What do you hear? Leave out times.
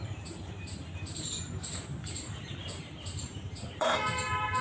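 Ripe mango being rubbed on a hand grater over a steel bowl, under a steady run of short, high bird chirps.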